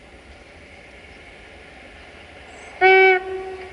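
Diesel railcar of the VT614 type sounding its horn in one short, single-tone blast about three seconds in, loud against the faint, slowly growing noise of the railcar approaching.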